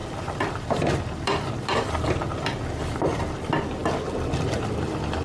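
Wooden spatula stirring chicken and dry yam stem in an aluminium pot, knocking and scraping against the metal at irregular intervals, with one louder knock near the end. Underneath is a low sizzle of the simmering contents.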